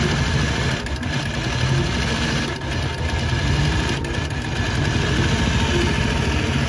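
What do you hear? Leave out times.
Robot-guided longarm quilting machine stitching steadily.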